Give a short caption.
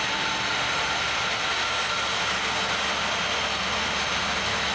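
Corded circular saw ripping a long cut through double-faced laminated marine plywood, the motor's whine and the blade's cutting noise running steadily.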